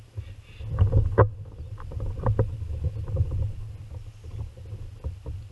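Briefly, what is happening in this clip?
Hobie Revo kayak knocking and rumbling on the water, heard through the kayak-mounted camera.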